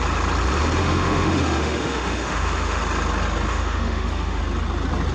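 Heavy diesel engine idling steadily close by; its low hum changes briefly between about a half and two seconds in.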